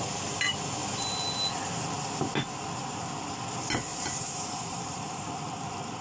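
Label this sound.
frying pan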